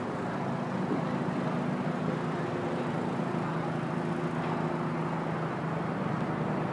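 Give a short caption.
Steady hum of a running motor, with several low held tones that drift slightly in pitch.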